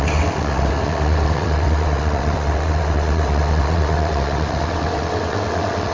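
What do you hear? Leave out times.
Norfolk Southern diesel locomotives rolling slowly past, their engines making a low drone.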